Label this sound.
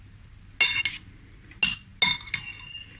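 spoon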